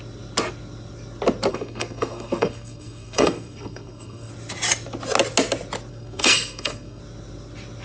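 Plastic clicks and knocks of an ink cartridge being pushed into a Brother MFC-440CN inkjet printer's cartridge bay and clicking into place: a scatter of light clicks, a louder knock about three seconds in and the sharpest snap about six seconds in, over a low steady hum.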